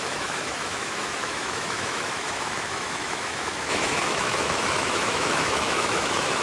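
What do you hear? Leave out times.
Steady rain falling on the tent fabric and the tarp overhead, a dense even patter with no separate drops standing out.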